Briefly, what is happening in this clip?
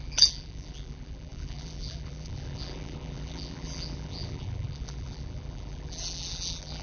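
Metal tools clinking and knocking against a motorcycle's clutch assembly as it is taken apart: a handful of sharp metallic clinks spread out.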